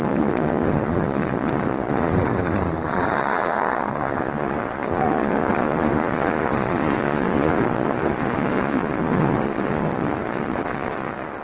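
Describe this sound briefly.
Wind rushing over the microphone and skis hissing and scraping over groomed snow during a downhill run.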